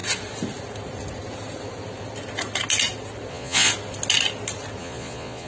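A few short, sharp clicks and light scrapes of hand tools being handled, the loudest a quick pair about two and a half seconds in, over a faint steady hiss.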